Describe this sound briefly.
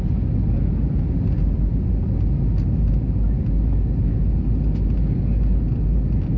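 Airbus A320 cabin noise heard inside the cabin during the climb after takeoff: a steady, deep rumble of the jet engines and rushing air.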